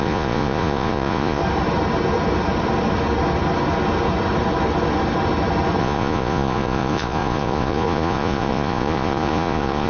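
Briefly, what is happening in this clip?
Steady cockpit noise of an Airbus A320: an even rush with a steady hum and several held tones.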